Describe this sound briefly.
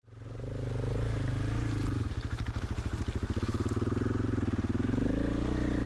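Enduro dirt bike engine running under changing throttle on a rough trail, its pitch rising and falling.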